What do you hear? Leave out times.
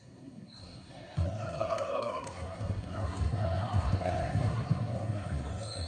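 A basketball being dribbled and bounced on a wooden sports-hall floor during play, echoing in the large hall, with players calling out.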